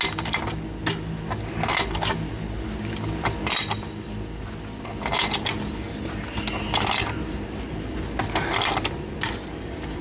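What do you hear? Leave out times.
Steel pipe wrench tightening a threaded pipe fitting onto a gas solenoid valve.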